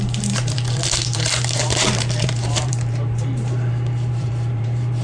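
A trading-card pack wrapper torn open and crinkled as the cards are pulled out: a flurry of crackling rustles lasting about three seconds, then it goes quiet apart from a low steady hum.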